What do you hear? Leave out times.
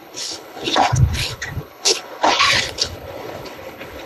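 Splitting axe chopping upright birch rounds: a series of sharp, irregularly spaced knocks of the blade into wood.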